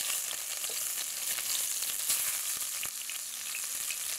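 Sliced onion frying in hot oil in a pot, just added: a steady high sizzle with many small scattered pops.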